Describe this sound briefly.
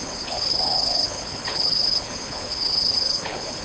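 Insect chorus.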